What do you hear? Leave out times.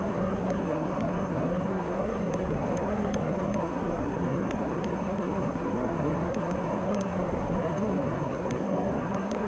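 Fresh Breeze Monster paramotor's two-stroke engine and propeller running in flight, a steady, dull drone that holds one pitch.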